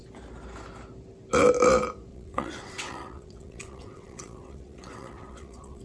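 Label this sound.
burp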